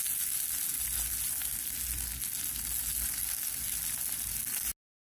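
Bacon-wrapped jalapeno poppers with Parmesan sizzling steadily on a Blackstone flat-top griddle. The sizzle cuts off abruptly about four and a half seconds in.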